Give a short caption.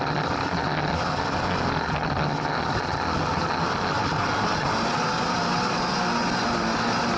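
Snowmobile engine running steadily at speed.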